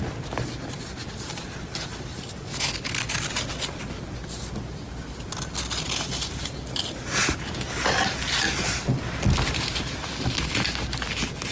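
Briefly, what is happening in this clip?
Chunks and shaved flakes of crunchy pressed powder being crumbled and snapped between the fingers: soft crackling and crunching with sharper snaps now and then.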